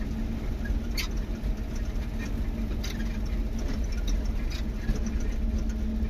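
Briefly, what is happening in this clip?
Moving road vehicle heard from inside: a steady engine hum over a heavy low rumble of tyres on the road, with a few sharp clicks and rattles and a brief squeak.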